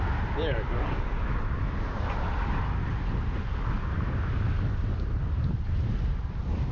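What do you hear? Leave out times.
Steady low rumble of wind on the microphone mixed with road traffic, holding at one level throughout.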